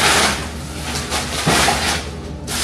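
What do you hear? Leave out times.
Grocery bags rustling as they are handled on a kitchen counter.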